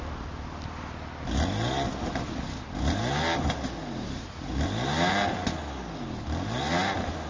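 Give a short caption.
BMW M4's twin-turbo 3.0-litre straight-six, tuned to stage 3 with a JB4, revved from idle: four short rev blips with the exhaust valves closed.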